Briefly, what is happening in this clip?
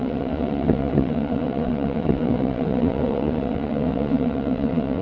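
Tokyo Metro 17000 series subway train running at speed through a tunnel, heard from inside the car. Wheels rumble steadily on the rails with some clickety-clack, under a steady hum of a few tones.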